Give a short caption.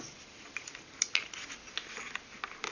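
Lace bobbins clicking against each other in irregular bursts, with soft thread rustling, as pairs are crossed and twisted in cloth stitch on a lace pillow.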